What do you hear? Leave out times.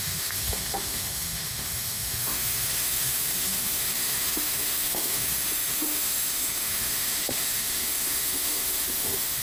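Sliced carrots, bell peppers and broccoli sizzling in hot oil in a wide metal pan, stirred with a wooden spoon that clicks and scrapes against the pan now and then.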